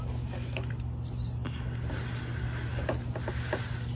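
Household scissors snipping at headlight wiring: a few faint, sharp clicks over a steady low hum.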